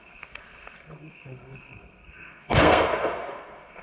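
A single sharp gunshot about two-thirds of the way through, its report dying away over about a second, over a steady high insect buzz.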